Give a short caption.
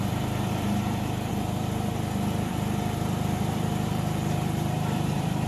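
Snapper joystick zero-turn riding mower running steadily with its cutting deck engaged, an even engine hum that holds the same speed throughout.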